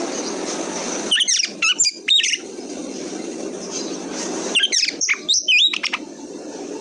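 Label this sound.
magpie-robin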